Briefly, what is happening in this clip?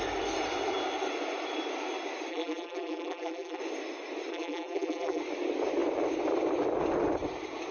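WDP4D diesel locomotive's 16-cylinder EMD two-stroke engine running as it passes close.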